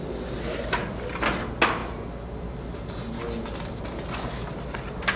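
Sheets of paper crackling in a few short, sharp bursts as handheld printed cards are swapped one for the next, over a low steady hum.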